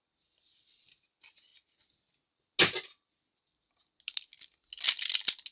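A single sharp knock about two and a half seconds in, then, from about three and a half seconds in, the foil wrapper of a Pokémon TCG Crown Zenith booster pack being handled and torn open, with busy crinkling and tearing.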